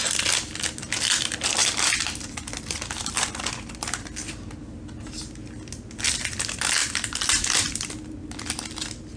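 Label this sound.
foil wrapper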